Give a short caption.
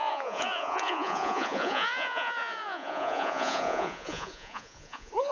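Loud, drawn-out wordless yelling from men in a mock sword-and-axe fight, the pitch held and sliding up and down, with crowd voices behind.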